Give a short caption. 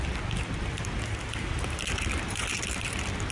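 Footsteps in sneakers on wet pavement and sidewalk.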